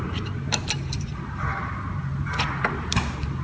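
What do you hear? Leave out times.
Small, irregular metallic clicks and ticks as pliers squeeze the metal clips of a glass fuse holder on a refrigerator's control board, over a low steady hum.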